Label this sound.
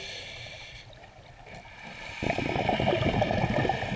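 scuba regulator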